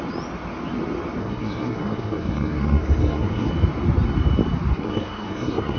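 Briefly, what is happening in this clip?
Long Island Rail Road train's door-closing warning beeps.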